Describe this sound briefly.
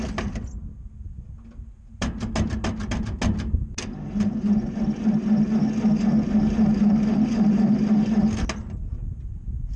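The International KB-3 truck's engine being cranked on its starter in three long bouts without settling into a run: an even, rapid chugging of compression strokes over a steady starter hum.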